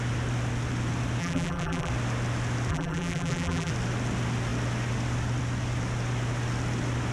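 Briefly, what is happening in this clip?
Piper Turbo Saratoga's propeller and turbocharged six-cylinder Lycoming engine running steadily in flight: a loud, even drone with a strong low hum and no change in pitch.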